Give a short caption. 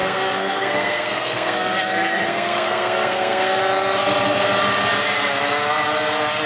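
Several two-stroke racing kart engines revving hard, their pitch repeatedly dropping and climbing as the karts lift off and accelerate through the corners.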